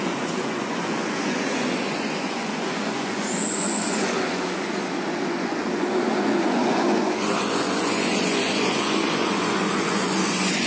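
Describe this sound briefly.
Busy road traffic passing close by: motorcycles, cars, trucks and a bus driving past, with engine notes swelling and fading over steady tyre noise.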